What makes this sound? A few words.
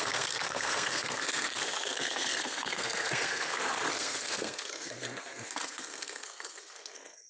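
leaves rustling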